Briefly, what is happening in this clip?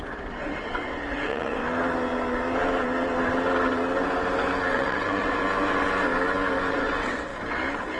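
Babetta 210 moped's single-cylinder two-stroke engine running under way.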